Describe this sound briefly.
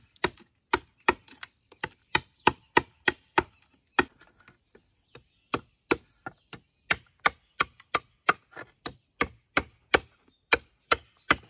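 Bamboo being chopped with a blade.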